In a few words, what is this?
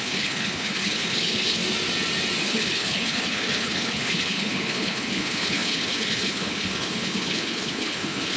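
CNC machining center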